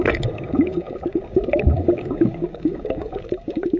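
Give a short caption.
Underwater gurgling of air bubbles, heard muffled through a camera's waterproof housing.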